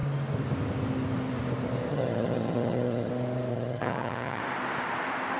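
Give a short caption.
BMW M5 E60's V10 through an aftermarket exhaust, pulling hard in several accelerations, its pitch climbing up through the gears and sweeping down as the car passes. The last pulls come from a road tunnel, where it rings off the walls.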